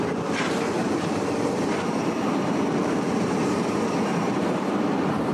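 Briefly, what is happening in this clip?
Heavy diesel machinery running steadily.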